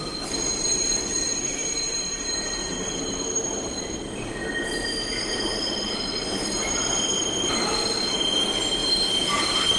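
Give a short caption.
New York City subway train's wheels squealing against the rails as it brakes.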